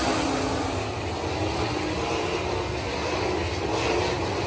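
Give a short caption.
A field of 410 sprint cars racing on a dirt oval, their open-wheel V8 engines running together at speed. It is a loud, continuous engine noise that swells and eases slightly as the cars come round.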